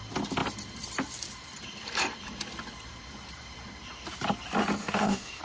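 A cast net being handled in a wooden boat: scattered light knocks and clinks of its chain sinkers against the hull. About four and a half seconds in comes a denser run of rattling and splashing as the wet net is lifted.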